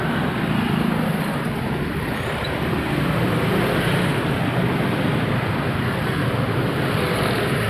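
Steady street traffic noise from passing motorbikes and cars.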